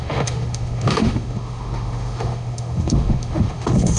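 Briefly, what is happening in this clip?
Kittens moving, playing and eating, heard as frequent small clicks and knocks with a few louder knocks, over a steady low hum.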